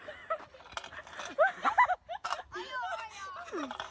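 Voices shouting and calling out with no clear words, including several short rising cries in the middle.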